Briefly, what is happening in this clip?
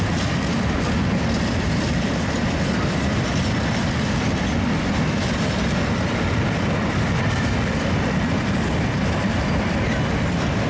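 Train wheels running on the rails: a steady, unbroken running noise, heaviest in the low end, with faint clicks over it.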